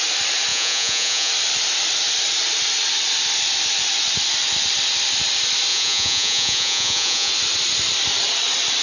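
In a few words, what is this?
chop saw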